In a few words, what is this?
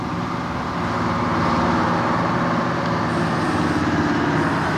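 bus engine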